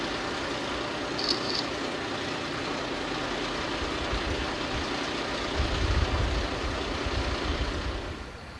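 Heavy vehicle engine running steadily at idle, stopping about eight seconds in.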